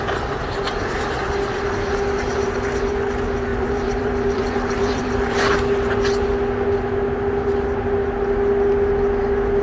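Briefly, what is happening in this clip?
Figure skate blades gliding and scraping on rink ice, with a few short sharp scrapes, over a steady two-pitch hum of the ice rink's machinery.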